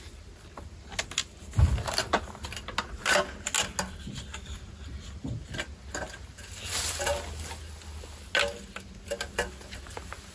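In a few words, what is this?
rustling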